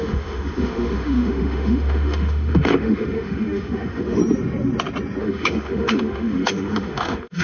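Sharp metal clicks from a chainsaw's bar and chain being handled for adjustment: one loud click about two and a half seconds in, then a series of lighter, separate clicks. A low steady hum underneath stops at the loud click.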